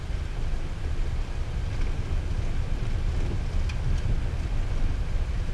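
Steady low rumble of a vehicle rolling along a gravel road, heard from inside the cabin, with a few faint ticks about the middle.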